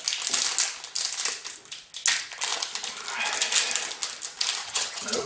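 Chocolate bar wrapper rustling and crinkling in the hands as it is unwrapped, a dense run of irregular crackles and small clicks. A voice comes in near the end.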